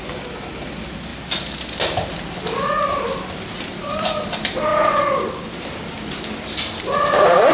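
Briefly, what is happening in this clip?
Kittens mewing in many short, arching calls, over and over, mixed with sharp clicks and taps as they scramble on a wooden floor playing with a feather wand toy.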